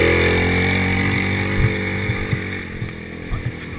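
Small engine of an off-road buggy passing close by and driving away, its note dropping in pitch and fading over a few seconds. A few light knocks near the middle and end.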